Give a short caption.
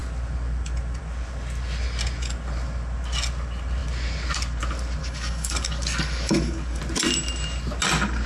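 Small hand tools clicking and scraping on the soft metal housing of a speedometer speed sensor as its crimped edge is pried up and the plastic connector is worked out. Irregular sharp metal clicks and clinks, some louder than others, over a steady low hum.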